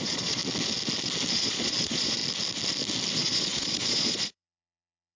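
Stick-welding arc from a 7018 electrode: a steady, dense crackle and hiss that cuts off suddenly about four and a half seconds in.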